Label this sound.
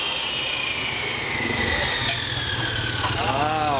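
power saw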